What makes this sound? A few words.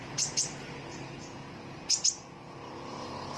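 sunbird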